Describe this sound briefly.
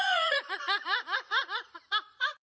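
A person's high-pitched giggling laugh.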